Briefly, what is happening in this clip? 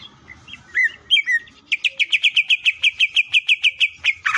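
Greater green leafbird (cucak ijo) singing.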